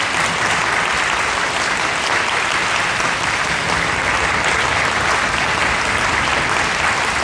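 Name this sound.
applause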